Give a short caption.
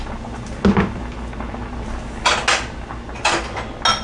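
Metal kitchen tongs clicking and clinking against a small bowl and a plastic container while kimchi is served out.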